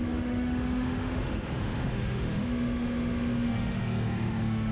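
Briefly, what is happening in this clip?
Nissan VQ35DE V6, swapped into a Datsun S30 Z, running on a track lap.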